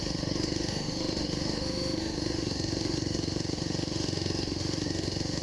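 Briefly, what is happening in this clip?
Off-road motorcycle engine running steadily under throttle while riding through snow.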